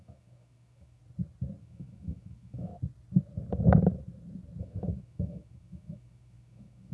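Handling noise on a handheld phone: irregular low thumps and rubbing against the microphone, busiest in the middle, with the loudest knock about three and a half seconds in.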